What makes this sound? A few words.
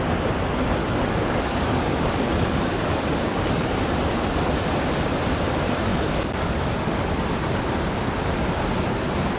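stream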